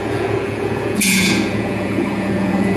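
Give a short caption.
Fence mesh bending machine running with a steady motor hum.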